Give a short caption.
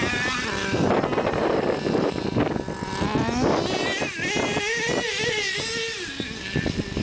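HPI Savage SS nitro RC monster truck's 4.6 cc two-stroke glow engine revving up and easing off again and again as it drives and jumps, a buzzing whine that rises and falls in pitch.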